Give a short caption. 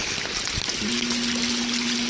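Mountain creek rushing as a steady hiss.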